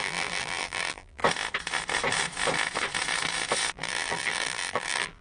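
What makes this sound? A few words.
MIG welder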